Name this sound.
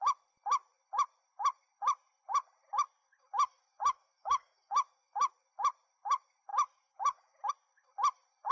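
waterhen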